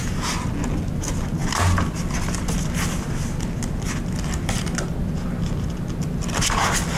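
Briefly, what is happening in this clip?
Paper handling in gloved hands: the stiff covers and photobook pages of a K-pop album rustling and flipping as it is opened and leafed through, with a few light, sharp taps and clicks between the rustles.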